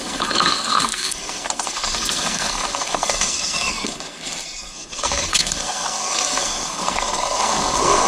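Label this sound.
bleep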